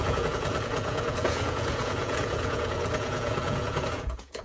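Brother domestic sewing machine running steadily at speed, sewing a zigzag stitch through layered cotton, then stopping near the end.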